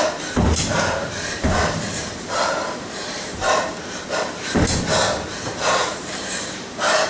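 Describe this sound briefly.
Kettlebell one-arm long cycle (clean and jerk) in progress.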